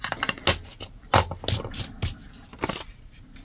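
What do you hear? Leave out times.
Paper being handled at a craft table.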